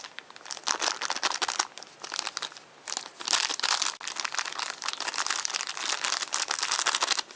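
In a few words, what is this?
plastic wrapper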